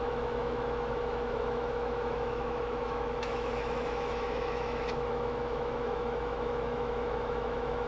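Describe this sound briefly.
Steady electrical hum and hiss with one constant mid-pitched tone, from running bench equipment.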